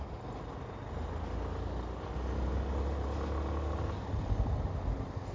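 Yamaha Ténéré 250's single-cylinder four-stroke engine running at low speed as the motorcycle rides along a dirt track, with a steady low rumble.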